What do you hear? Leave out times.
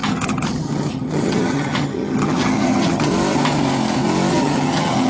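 Truck engine revving again and again, its pitch rising and falling, loud through the exhaust.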